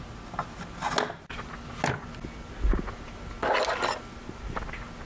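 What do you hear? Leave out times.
Metal hand tools (pliers and cutters) clinking and clattering as they are handled and knocked against one another: a string of irregular sharp clinks and knocks.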